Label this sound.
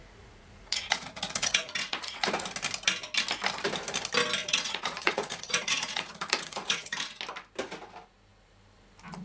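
fruit machine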